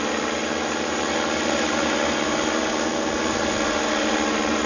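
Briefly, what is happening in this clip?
Eagle XF quadcopter drone's propellers and motors in flight: a steady hum made of many pitched tones.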